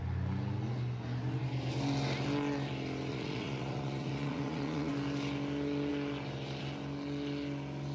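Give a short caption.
Pickup truck engine held at high, steady revs during a burnout, with tyres spinning.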